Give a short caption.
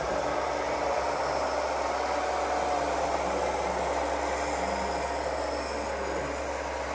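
Small electric motors of radio-controlled construction machines whining steadily, the pitch wavering slightly up and down.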